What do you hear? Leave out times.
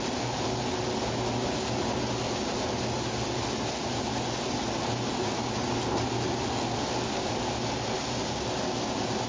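Steady rushing air in a paint spray booth: ventilation fans running with a steady low hum, under the hiss of a gravity-feed spray gun spraying paint.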